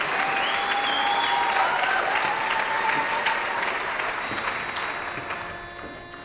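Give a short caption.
Audience applauding and cheering.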